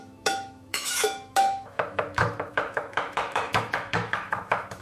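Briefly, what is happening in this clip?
Wooden spoon scraping and knocking against a stainless steel saucepan, stirring thick custard mixed with sugar syrup.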